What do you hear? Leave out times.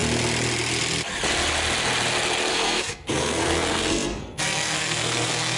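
Cordless power driver running in long stretches, driving screws into a wooden window frame.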